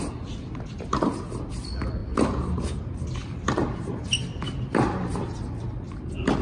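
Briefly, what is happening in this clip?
Tennis rally on an indoor hard court.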